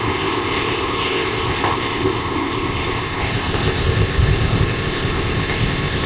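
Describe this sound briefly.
KitchenAid Artisan tilt-head stand mixer running steadily, its flat beater turning a stiff chocolate shortcrust dough in the steel bowl as the dough comes together.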